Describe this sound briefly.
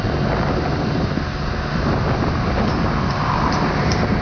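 Steady wind rushing over the microphone of a scooter riding at road speed, with the scooter's small engine running steadily underneath.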